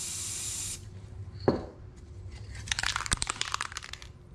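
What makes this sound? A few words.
spray paint can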